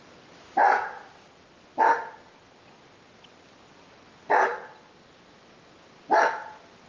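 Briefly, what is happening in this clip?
Bernese mountain dogs barking in play.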